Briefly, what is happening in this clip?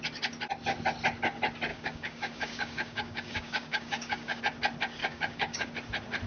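Mini American Eskimo dog panting quickly and evenly, faint, with a low steady hum underneath.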